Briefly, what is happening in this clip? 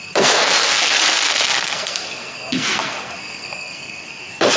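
Four Elements consumer firework cake firing shot after shot: a dull thump as each shell launches.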